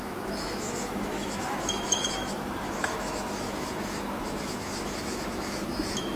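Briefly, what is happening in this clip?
Marker pen writing on a whiteboard: faint, intermittent squeaks and scratches as letters are drawn, over quiet room tone.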